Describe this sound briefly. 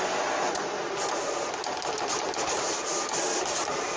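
Graphtec CE-5000 cutting plotter at work, its motors driving the tool carriage and paper back and forth with a fast, even rattle.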